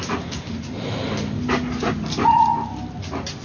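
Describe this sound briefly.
German Shepherd dog panting and whimpering, excited at an iguana up a tree that it cannot reach, with a run of short clicks and scuffs as it scrabbles about.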